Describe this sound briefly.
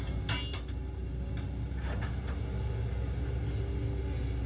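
Excavator's diesel engine running steadily while its bucket digs into the clay of a trench.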